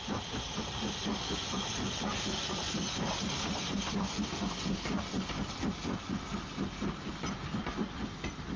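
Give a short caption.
A Swanage Railway steam locomotive working past.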